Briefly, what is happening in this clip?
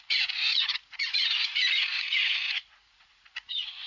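Partridge calling.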